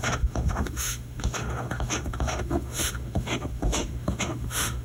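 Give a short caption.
A coin scraping the scratch-off coating off a paper lottery ticket, in many short, irregular strokes.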